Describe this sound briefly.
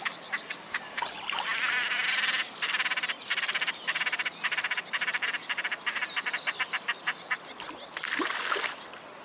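Great crested grebes calling while mating on their floating nest.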